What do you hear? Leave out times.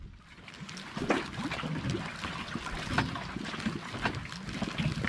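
Wind buffeting the microphone, with scattered sharp clicks and knocks as fishing rods and spinning reels are handled on a wooden fishing raft.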